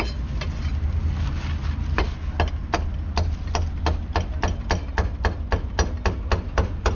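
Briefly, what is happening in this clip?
Cleaver chopping meat on a wooden chopping board.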